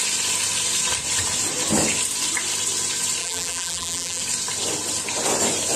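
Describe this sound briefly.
Sliced onions sizzling in hot oil in an aluminium pressure cooker, a steady frying hiss.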